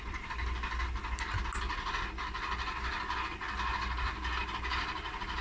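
Border collie panting softly over a low steady hum, with one sharp click about one and a half seconds in.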